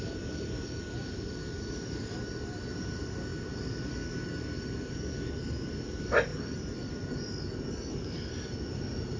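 Steady outdoor night background with a low rumble and a faint, steady high chirring of insects. About six seconds in, one brief sharp squeak stands out as the loudest sound.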